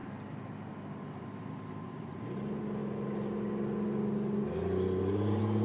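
Jeep engines driving past slowly in a line. One engine comes in about two seconds in. A second, louder one joins about four and a half seconds in, its pitch bending slightly up and down as it draws closer.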